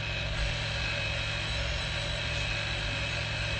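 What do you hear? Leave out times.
Radio-controlled model Liebherr 922 excavator's motor running with a steady low hum and a thin constant whine as its grab works on rocks.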